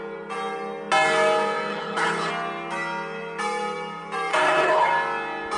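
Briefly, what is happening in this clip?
A concerto of five swinging church bells tuned to an E-flat major scale (E♭, F, G, A♭, B♭), cast by Giorgio Pruneri of Grosio in 1892 and 1900 and by Luigi and Giorgio Ottolina of Seregno in 1951, rung by hand. Their strikes fall in quick, uneven succession and overlap in a continuous ringing hum.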